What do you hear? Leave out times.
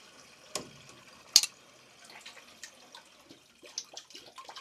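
Water trickling and hissing from the threaded fitting of an old Amtrol Fill-Trol expansion tank as it is loosened off a boiler. A few sharp metal clicks from tongue-and-groove pliers come through.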